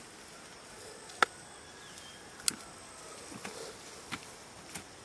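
Scattered sharp clicks and knocks, about seven of them at irregular intervals, the loudest just under one and a half seconds in, over a faint steady hiss.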